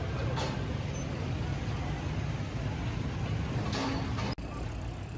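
Busy street traffic, a steady rumble of passing cars and motorbikes, with a brief hiss about four seconds in. After a cut, there is a single sharp knock of a butcher's cleaver striking a wooden chopping block.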